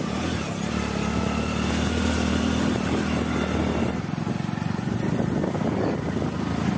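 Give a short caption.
Small motorbike engine running on the move.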